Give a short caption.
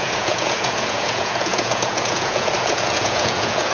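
Model train running along the layout's track: a steady rolling rattle with many small, irregular clicks from the wheels on the rails, growing slightly louder.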